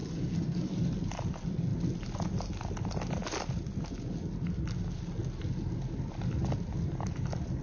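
Raindrops tapping on a car windshield, heard from inside the car: scattered, irregular ticks over a steady low rumble, with one louder tap about three and a half seconds in.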